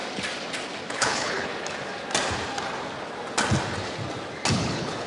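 Badminton rally: sharp racket hits on the shuttlecock about once a second, some with low thuds from the players' feet landing on the court, over a steady background noise of the arena.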